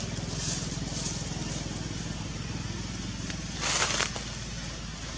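A small engine running steadily at an even low pitch with a fast pulse. About four seconds in, a short crackling rustle is heard over it.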